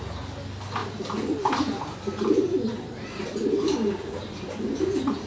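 Racing pigeon cooing, one low rolling coo after another, with a few light taps among them.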